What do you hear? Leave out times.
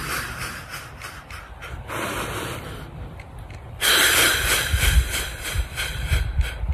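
A man's long, deep breaths, close to the microphone.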